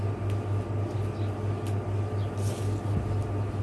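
A steady low hum with a slight regular pulsing, and a few brief soft rustles of satin fabric being handled.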